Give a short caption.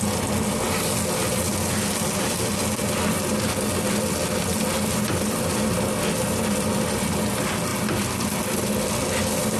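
Eggplant omelettes (tortang talong) frying in oil in a nonstick pan: a steady sizzle over a low hum, with a few knocks of a spatula against the pan.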